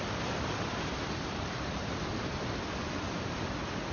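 Fast mountain stream and small waterfall rushing over rocks: a steady, even wash of white water.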